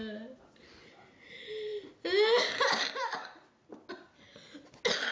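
A child's voice crying: a wavering wail about one and a half seconds in, then short coughing sobs near the end.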